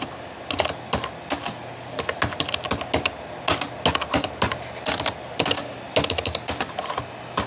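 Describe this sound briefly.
Typing on a slim, low-profile white computer keyboard: quick soft key clicks in uneven bursts.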